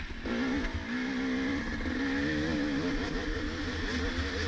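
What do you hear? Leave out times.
Two-stroke motocross bike engine revving hard and easing off over and over, its pitch climbing and falling as it is ridden around a dirt track, with wind rushing over the helmet-mounted microphone.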